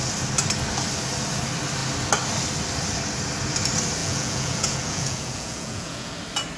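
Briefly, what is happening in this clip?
Spiced raw jackfruit and potato masala sizzling in a pan while a spatula stirs it.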